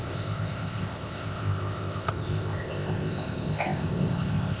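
JCB tracked excavator's diesel engine running steadily while it digs, a low even drone. Two short knocks cut in, about two seconds and about four seconds in.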